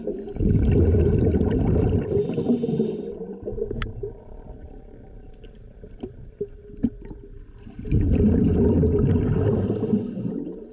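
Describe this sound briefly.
Scuba diver breathing through a regulator underwater, heard from a camera on the diver.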